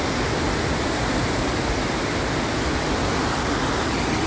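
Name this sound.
waterfall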